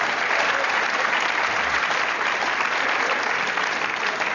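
Theatre audience applauding: dense, steady clapping from many hands that starts to die down near the end.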